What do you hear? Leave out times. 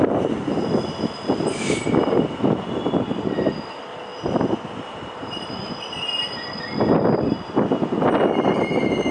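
Freight train of box wagons rolling past behind a Class 66 diesel locomotive, with steady high-pitched wheel squeal over a rumble and irregular clanks and knocks from the wagons.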